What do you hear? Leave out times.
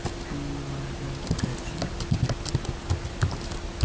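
Typing on a computer keyboard: irregular runs of key clicks with short pauses between them, over a steady low hum.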